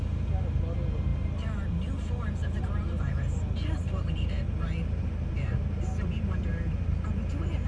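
Steady low engine rumble heard from inside the cabin of a stopped car. Quiet voices talk over it now and then, with no clear words.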